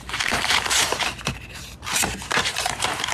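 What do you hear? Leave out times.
Scraps of leftover paper rustling and crinkling as fingers riffle through a small box of them and pull pieces out.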